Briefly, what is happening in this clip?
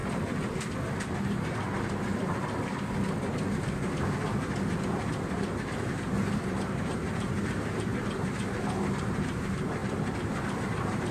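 Tooth roller log debarker running with a load of logs: a loud, steady clatter of logs knocking and rattling against the spiked rollers as the bark is stripped off, over a steady motor hum.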